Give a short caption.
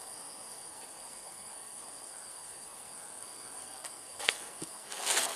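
Steady, high-pitched insect chorus of crickets, a continuous shrill buzz.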